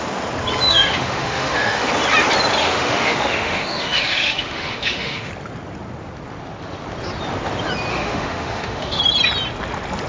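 Sea waves washing with seagull cries over them, a handful of short calls scattered through, fading out near the end.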